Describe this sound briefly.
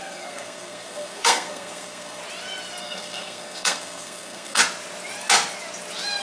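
Sliced onions frying in butter in a pan, with about a dozen sharp clacks of the spatula against the pan.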